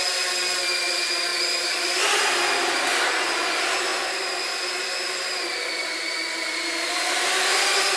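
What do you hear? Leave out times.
Small quadcopter drone's motors and propellers whining in flight, the pitch sliding up and down as the throttle changes, with louder swells a few times.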